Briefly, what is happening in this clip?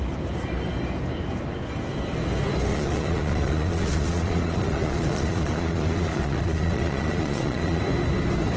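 JR 255 series electric train standing at the platform, its onboard equipment and fans running with a steady hum and a faint high whine.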